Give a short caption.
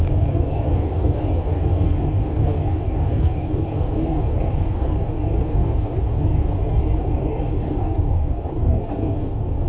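Community bus engine and road noise heard from inside the passenger cabin: a steady low rumble.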